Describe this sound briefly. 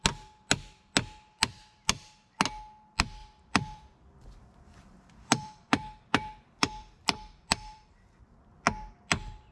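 Hammer striking metal parts of a skid steer's track undercarriage.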